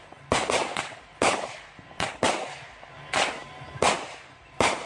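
Aerial fireworks bursting in quick, uneven succession: about a dozen sharp bangs, each dying away in a short echoing tail.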